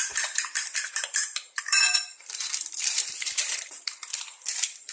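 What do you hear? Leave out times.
Metal fork beating raw eggs in a ceramic bowl: rapid clinking strokes of the tines against the bowl.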